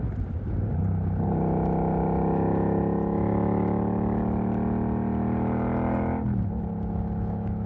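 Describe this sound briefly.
Yamaha MT-07 parallel-twin with the dB killer removed from its exhaust, pulling hard with its pitch rising.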